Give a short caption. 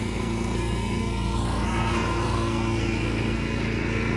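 Steady hum of a generator engine, such as food trucks run, holding one even speed throughout, with indistinct crowd chatter over it.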